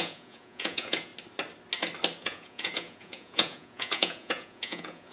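Irregular metallic clicks and clinks, several a second and often in small clusters, as hand tools and small parts are handled at the top of a gearbox casing.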